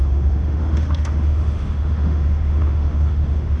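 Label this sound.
wind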